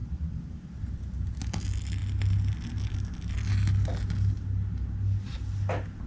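A light being struck to ignite a candle wick: several sharp clicks over a few seconds and a short scrape near the end, over a low steady hum.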